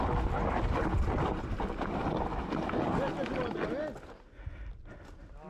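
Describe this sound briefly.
Mountain bike descending a rocky, loose-stone dirt trail: tyres crunching over stones, with the bike and chain rattling and knocking over the bumps.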